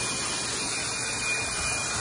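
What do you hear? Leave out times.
High-velocity dog grooming dryer running steadily, forcing air through its hose to blow out a Siberian husky's shedding undercoat.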